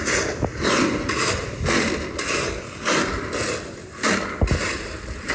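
Footsteps crunching on gravelly, sandy ground, about one step a second.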